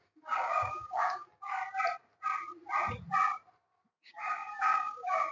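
A dog barking repeatedly, about three short barks a second, with a brief pause a little before three and a half seconds in.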